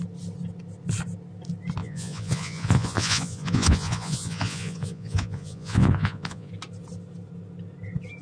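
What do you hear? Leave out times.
Newly hatched chicks stirring in wood shavings: scratchy rustling and clicks.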